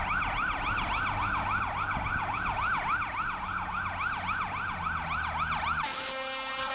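Fire engine siren on a fast yelp, its pitch sweeping rapidly up and down several times a second. Near the end it gives way to two long, steady horn blasts.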